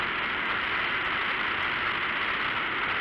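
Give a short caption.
Steady, loud roar of a dirt-track race car at speed, heard from a camera mounted on the car: engine noise and rushing air blended into one even roar, with no clear rise and fall of revs.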